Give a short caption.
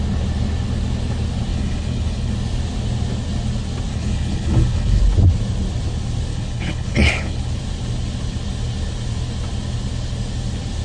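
Water Wizard touchless car wash machine running over the car, heard from inside the cabin as a steady low rumble.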